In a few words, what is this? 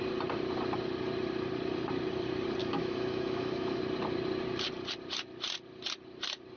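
ratchet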